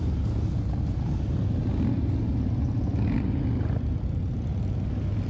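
Harley-Davidson motorcycle's V-twin engine running at low revs as the bike rolls slowly, a steady deep rumble heard close up from the rider's seat.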